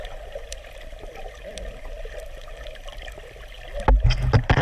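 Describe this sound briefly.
Muffled underwater ambience picked up by a camera below the surface.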